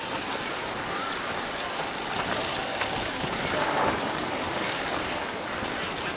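Riding a bicycle along a paved street: steady rolling and wind noise, a little louder about three to four seconds in.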